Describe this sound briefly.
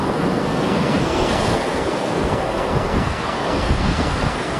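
Loud, steady rushing of whitewater rapids on a river in high flood, heard close up from the kayak, with wind buffeting the camera microphone.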